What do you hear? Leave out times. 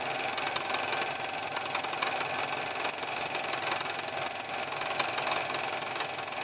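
Vertical milling machine running steadily while its cutter takes a facing cut across the crown of an aluminium hypereutectic piston to reduce its compression height, with a high-pitched whine over the spindle hum.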